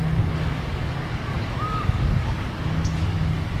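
Outdoor ambience dominated by a continuous low rumble of wind on the microphone, with a faint on-off low hum. About halfway through there is one short, faint high note.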